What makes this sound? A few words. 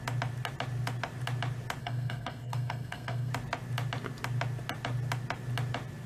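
radio buttons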